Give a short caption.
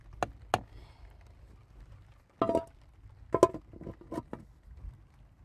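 A metal ladle stirring milk in a metal cooking pot over an open fire: scattered light scrapes and taps.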